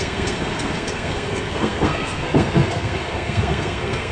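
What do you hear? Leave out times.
A moving passenger train's wheels rumble steadily over the rails.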